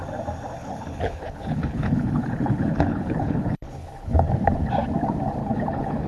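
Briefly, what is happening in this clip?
Muffled underwater noise of scuba breathing heard through the camera housing: the diver's exhaled regulator bubbles rumbling in long stretches, with a few brief lulls between breaths.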